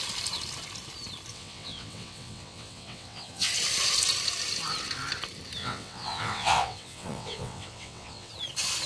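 Lumps of banana and wheat-flour batter dropped by hand into hot oil in an aluminium kadai. Each drop sets off a burst of sizzling that settles back to a steady bubbling fry; this happens four times, with the longest burst about three and a half seconds in.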